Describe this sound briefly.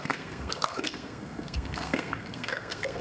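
A large mastiff chewing and crunching roast chicken and its bones, in a dense run of cracks and crackles.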